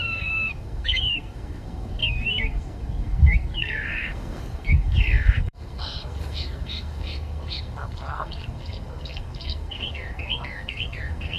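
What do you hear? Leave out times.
Small songbirds chirping and singing, a run of varied short trills and whistled phrases one after another, over a low, steady rush of stream water.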